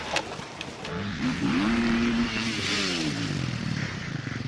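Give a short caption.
Enduro dirt-bike engines revving hard in short bursts, pitch rising and falling with the throttle, with a few sharp knocks and clatter as the bikes go down.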